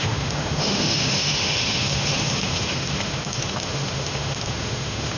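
Rava kachayam batter fritters deep-frying in hot oil in a large aluminium pot: a steady sizzle scattered with small pops and crackles. The sizzle grows louder about half a second in.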